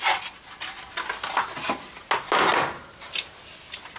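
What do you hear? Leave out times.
Thin wooden boards handled on a workbench, sliding and rubbing against each other and knocking together in short clacks.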